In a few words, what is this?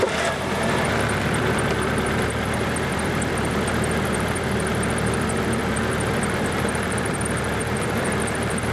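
car engine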